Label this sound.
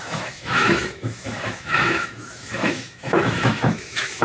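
flour rake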